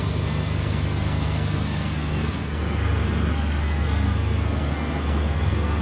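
Steady, loud drone of engines running on an airport apron: a deep hum under a broad hiss, with a thin high whine held throughout.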